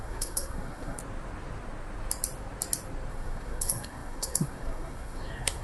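Computer mouse buttons clicking, faint and mostly in quick pairs, about a dozen clicks in all.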